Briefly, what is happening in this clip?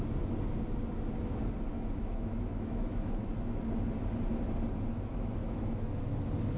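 Combine harvester running steadily while shelling corn and climbing a knoll: a constant, loud mechanical drone with a steady low hum under it.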